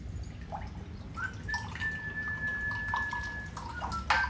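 Liquid poured from a bottle into a mug, splashing and trickling, with a thin ringing tone from the filling mug. A sharp knock comes near the end.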